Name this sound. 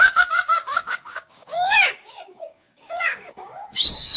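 laughter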